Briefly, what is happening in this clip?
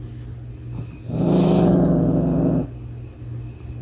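Maltese dog growling: two long, low growls.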